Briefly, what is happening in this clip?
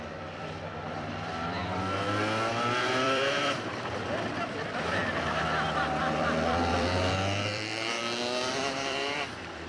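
Kids' racing kart engines revving up as the karts accelerate and dropping back as they lift off for the corners, again and again, the pitch climbing with each acceleration.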